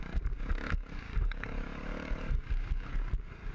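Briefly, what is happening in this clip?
Dirt bike engine revving up and down as it is ridden round a motocross track, with wind buffeting a helmet-mounted microphone and irregular clattering knocks over the rough ground.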